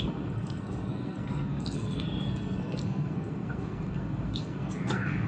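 Soft wet squishing and small clicks of fingers mixing rice with mushy papaya curry on a steel plate. A crow caws once faintly near the end.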